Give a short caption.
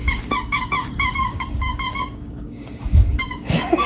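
A dog chewing a squeaky toy.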